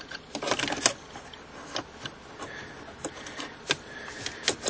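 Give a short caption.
Irregular plastic clicks, knocks and rattles from a car center console's plastic side trim panel being handled and pressed into its slots.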